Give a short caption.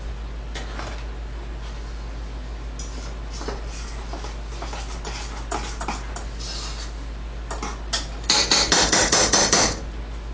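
Metal kitchen utensils clinking and scraping against pots and dishes on the stove, over a steady low hum.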